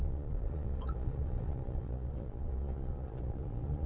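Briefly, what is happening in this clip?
Steady low rumble of a Land Rover Freelander 2's engine and tyres, heard from inside the car as it drives at around 20 mph.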